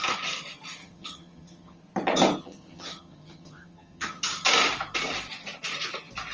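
Thin steel strips of a modular hearth pad kit being handled and pressed into the seams between the panels. Metal scrapes and clatters come in several bursts, with a loud one a little after two seconds and a longer cluster from about four seconds.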